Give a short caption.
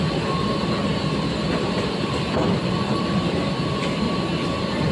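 A metro-station escalator running, a steady mechanical drone with a faint constant whine.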